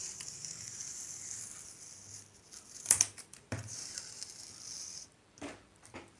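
Hands handling a paper drawing sheet on a table while peeling off a paper circle mask. A faint steady hiss runs until about five seconds in, with two sharp taps about three seconds in and a few light ticks near the end.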